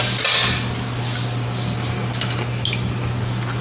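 A short, sharp clatter of a dish or utensil set down on the kitchen counter about half a second in, then a couple of faint clicks, over a steady low hum.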